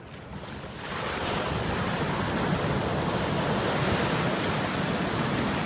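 Ocean surf breaking and rushing in around a wading dog. It swells to a loud, steady rush about half a second in.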